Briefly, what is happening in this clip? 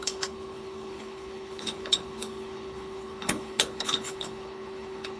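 Light metal clicks and clinks as a steel blade blank is set into the steel jaws of a machine vise and pressed down. The clicks come scattered.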